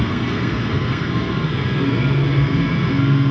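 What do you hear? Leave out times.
The 1954 Buick Roadmaster's 322 Nailhead V8 running steadily with a low even hum.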